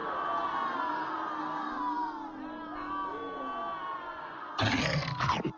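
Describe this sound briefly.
A group of children's voices calling out together, many overlapping voices rising and falling in pitch.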